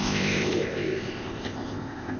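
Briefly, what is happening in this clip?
JCB 3DX backhoe loader's diesel engine running as the machine works and drives closer, growing steadily louder.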